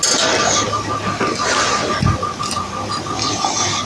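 Light scattered taps and clinks: a sharp click about a quarter second in and a dull knock a little after two seconds, over a faint steady ticking.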